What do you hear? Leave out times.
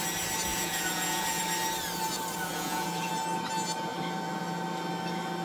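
Handheld electric power tools, chiefly an electric hand planer, running steadily as they shave the edge of a thick solid-wood round tabletop.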